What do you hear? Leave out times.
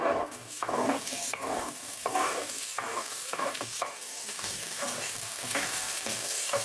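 Diced onions scraped off a wooden cutting board with a wooden spatula into a stainless steel pot, with clattering scrapes and taps of the spatula on board and pot.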